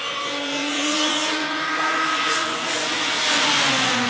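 Nissan Primera BTCC Super Touring car's 2.0-litre SR20DE four-cylinder, breathing through individual throttle bodies, running hard at high revs as the car approaches. It passes close by about four seconds in, at its loudest, and the engine note drops in pitch as it goes past.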